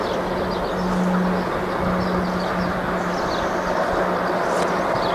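ZSSK class 363 electric locomotive hauling a passenger train as it comes slowly into the station: a low, steady hum that breaks off now and then over an even rolling noise. Small birds chirp several times.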